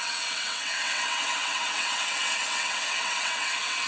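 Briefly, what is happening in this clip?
Electric heat gun running steadily, a rush of hot air with a faint motor whine, as it shrinks heat-shrink tubing onto a rubber intake elbow.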